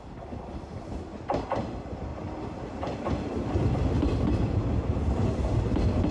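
Shinano Railway 115-series electric train passing close by, its rumble building as it approaches. Wheels clack over a rail joint in quick pairs, a few times, as each bogie goes over it, and a steady hum comes in near the end.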